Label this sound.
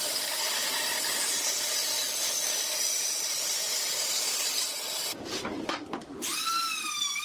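band saw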